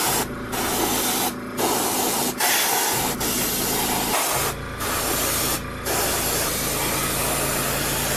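Gravity-feed airbrush spraying with a loud, steady hiss of air, stopping briefly about five times as the trigger is let off. A steady low hum runs underneath.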